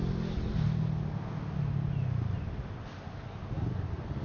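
An engine running at low revs, its pitch wavering up and down and easing off slightly about three seconds in.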